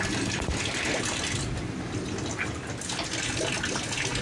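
Rainwater pouring off a roof into a plastic barrel, a steady splashing stream, with two sharp knocks about half a second in.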